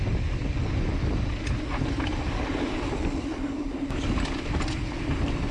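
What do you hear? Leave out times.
Mountain bike riding fast downhill on a dry dirt trail: tyres rolling and wind rushing over the microphone, with scattered small clicks and rattles from the bike over bumps.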